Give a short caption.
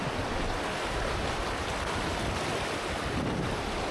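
River water rushing and churning through a shallow stretch of rapids around a drifting raft, a steady loud wash, with wind buffeting the microphone.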